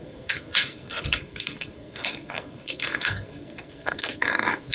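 A Stylecraft Rebel hair clipper being handled as its cover is worked off: faint, scattered small clicks and taps, with a short soft rustle near the end.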